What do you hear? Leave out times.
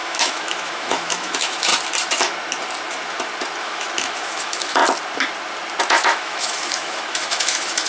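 The tip of a screwdriver picking and scraping at the cracked back glass of an iPhone 5, with irregular sharp clicks and ticks as glass chips break away.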